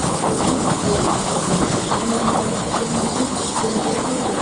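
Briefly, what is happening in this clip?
Soviet Er-class 0-10-0 steam locomotive under way with steady steam hiss.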